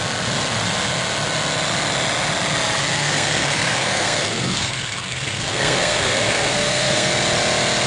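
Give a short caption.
Several demolition derby cars' engines running and revving together in a loud, steady wash of engine noise.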